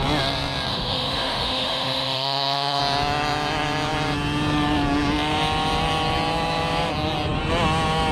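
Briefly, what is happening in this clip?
Racing moped engines at high revs, heard from on board, the pitch climbing and dropping repeatedly as the riders accelerate, shift and ease off for the bends.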